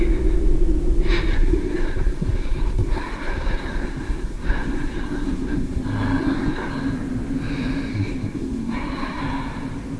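A young woman's heavy, frightened breathing: quick, audible breaths in and out, about one a second, over a low steady drone.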